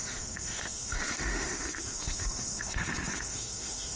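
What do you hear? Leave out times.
A red plastic toy fire truck handled in the hands.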